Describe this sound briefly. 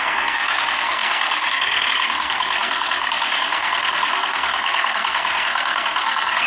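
Miniature single-cylinder diesel engine model running steadily with a rapid, even chugging while it drives a small belt-driven water pump.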